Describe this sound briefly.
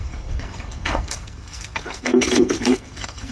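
Dry sticks and charcoal being handled at an open wood fire, with scattered light clicks and crackles.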